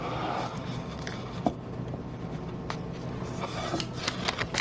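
Double-sided woodworking tape being unrolled and pressed down onto a wooden board by hand: a short rustle near the start, then scattered small clicks and knocks that come thicker near the end, over a steady low hum.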